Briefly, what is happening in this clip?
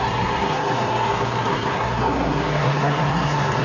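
Massey Ferguson 3095D tractor's diesel engine running steadily while pulling a four-bottom plough through a field, heard from the driver's seat.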